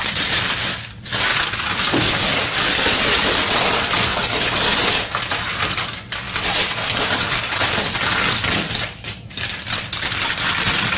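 Aluminum foil crinkling and crackling as hands press and crimp it over the rims of filled flan tins, in irregular stretches broken by brief pauses.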